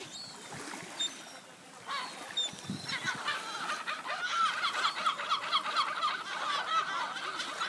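A flock of gulls calling. A few scattered calls at first, then from about three seconds in a dense chorus of rapid, overlapping calls.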